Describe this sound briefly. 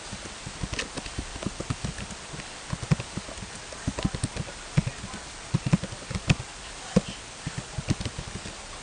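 Computer keyboard typing: faint, irregular key clicks coming in short runs with brief pauses between them.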